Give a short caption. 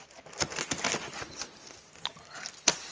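Packing tape on a cardboard box being slit with a pocket knife and pulled away: scattered scratches, clicks and short tearing sounds.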